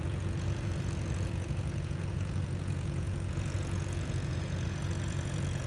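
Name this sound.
tractor engine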